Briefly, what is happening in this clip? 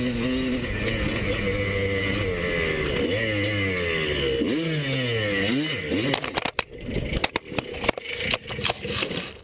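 Kawasaki KDX200 two-stroke dirt bike engine revving up and down as it is ridden, heard through a helmet camera.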